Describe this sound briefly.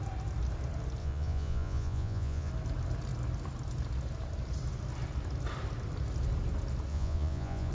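Sweet-and-sour sauce simmering and bubbling in a frying pan on a gas stove, over a steady low rumble.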